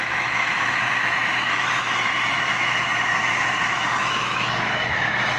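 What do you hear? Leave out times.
Handheld gas torch flame hissing steadily while brazing copper refrigerant pipe joints, with a steady low hum underneath.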